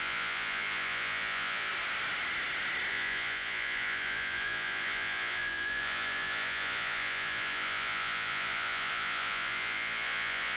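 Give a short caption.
Dirt-track sportsman race car's engine running hard under the in-car microphone, loud and continuous, its pitch rising and falling in slow repeated swells as the car laps the oval.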